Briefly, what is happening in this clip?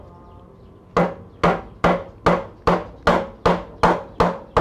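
Mallet knocking on a wooden block, driving the drill press's tapered arbor shaft up into the spindle to seat the taper. It is a steady series of sharp knocks.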